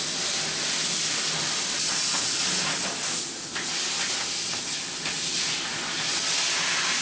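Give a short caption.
Mazak Optiplex 3015 fiber laser cutting thin stainless steel sheet with nitrogen assist gas.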